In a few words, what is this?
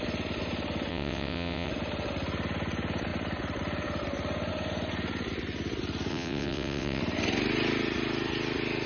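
riding mower engine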